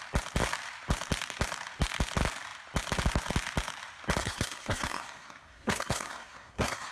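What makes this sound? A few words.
firecracker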